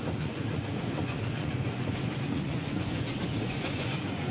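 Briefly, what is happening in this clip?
Steam-hauled passenger train running along the line, heard from an open carriage window: a steady, even rush of wheel and track noise.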